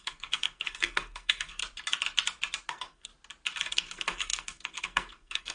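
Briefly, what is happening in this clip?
Fast typing on a KBDfans Tofu60 aluminum-case keyboard with an aluminum plate, stock Everglide Jade Green tactile switches and GMK Jamon keycaps.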